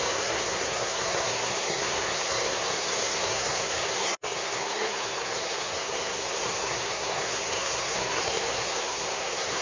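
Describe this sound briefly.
River whitewater rapids rushing steadily.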